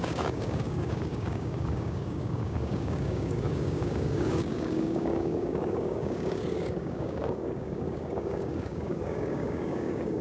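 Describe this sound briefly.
Motorcycle engines running at cruising speed in a large group ride, heard from a moving bike with heavy wind noise on the microphone. The engine note slides up and down with the throttle.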